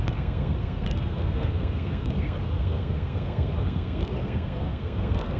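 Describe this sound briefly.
Walt Disney World Mark VI monorail heard from inside the cabin while travelling: a steady low rumble from the running gear, with occasional sharp clicks and rattles.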